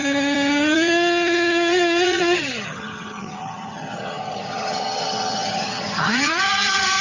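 Two-stroke chainsaw at full throttle cutting into a large log, dropping back to idle about two and a half seconds in, then revving up again into the cut near the end.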